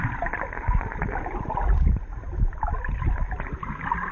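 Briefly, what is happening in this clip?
Muffled underwater sound through a GoPro's waterproof housing held below the surface: water gurgling and sloshing, with occasional dull thumps.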